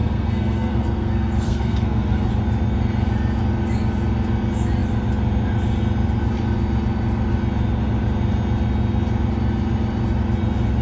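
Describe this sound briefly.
Interior of an Iveco Urbanway 12 GNV compressed-natural-gas city bus, its engine humming steadily at idle.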